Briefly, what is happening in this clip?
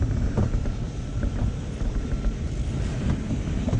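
A steady low rumble with a few light knocks.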